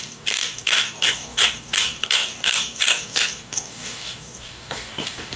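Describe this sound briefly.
Hand pepper grinder twisted over a bowl of seasoning paste.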